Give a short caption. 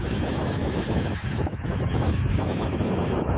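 Zipline ride.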